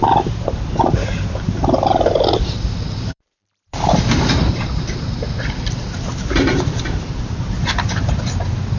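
Young raccoon making a few short, low calls while it noses about in the grass, with light rustling and small clicks. Partway in there is a brief dropout to silence where two trail-camera clips are joined.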